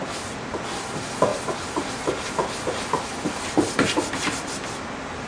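A Ragdoll cat's paws and claws scratching and scrabbling at the cardboard inside a box: a run of rasping scrapes and sharp taps, busiest in the middle, stopping about a second before the end.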